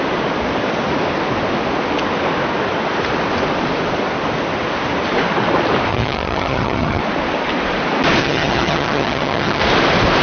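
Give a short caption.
Steady rush of whitewater river rapids.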